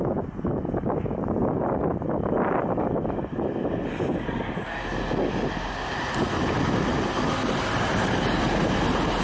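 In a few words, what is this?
diesel train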